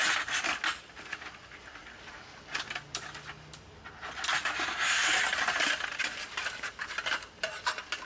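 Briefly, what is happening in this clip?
Aluminium slats of a roll-up camping table top clinking and rattling as the top is taken off its folding frame and rolled up. The clatter comes in several bursts with short pauses between them.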